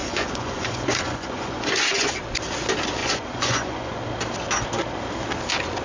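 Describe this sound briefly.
Handling noise of a space heater being reassembled: irregular clicks, knocks and scraping of its sheet-metal and plastic parts.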